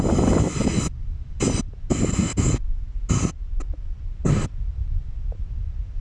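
Wind buffeting the microphone: a steady low rumble broken by several short, irregular gusts of rushing noise.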